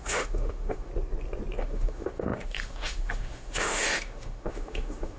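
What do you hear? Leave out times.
Close-miked biting and chewing on a large, flaky piece of food: many short, sharp crunching bites in an irregular run, over a steady low hum.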